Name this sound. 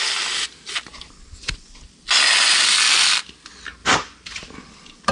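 aerosol spray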